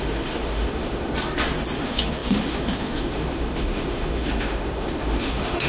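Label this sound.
fork and bowl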